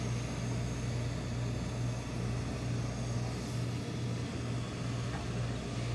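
Steady low hum under an even hiss from a tailor's hose-fed industrial steam iron and its steam supply, running without a break.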